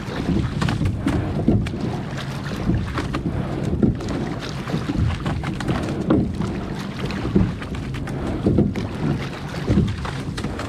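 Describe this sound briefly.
Rowing boat under way: oars working the water in a steady stroke rhythm.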